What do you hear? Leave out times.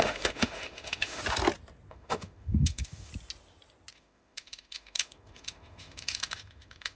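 A cardboard toy box and its plastic packaging are opened and handled.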